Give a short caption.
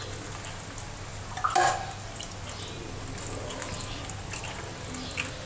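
Thick milk being ladled from a steel pot and poured over fried bread slices in a glass bowl, with faint dripping.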